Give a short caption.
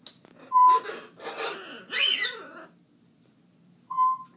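A pet animal calling: a string of separate calls that glide up and down in pitch.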